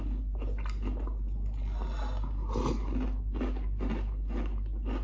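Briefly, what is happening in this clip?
A person chewing a mouthful of crunchy breakfast cereal close to the microphone: a steady, irregular run of crunches over a steady low hum.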